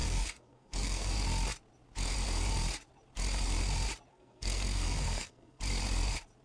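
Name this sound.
tufting gun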